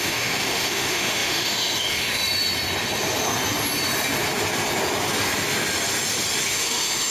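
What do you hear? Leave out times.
A long freight train's cars rolling past at speed: a steady, loud rumble of steel wheels on rail, with faint high-pitched wheel squeals coming and going.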